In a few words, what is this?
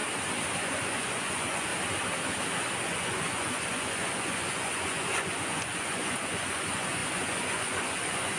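rushing noise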